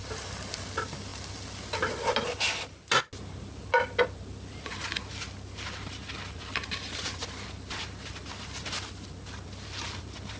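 Butter crackling lightly in a frying pan with scattered small ticks, broken by a few sharp clacks a few seconds in, the loudest about four seconds in, as a nylon spatula lifts the fried sandwich out and is set down in the pan. Paper towel rustles faintly after.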